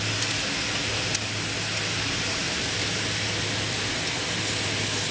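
Steady jet airliner engine and airflow noise heard inside the passenger cabin, with a constant low hum underneath, as the plane moves down the runway at the start of its take-off.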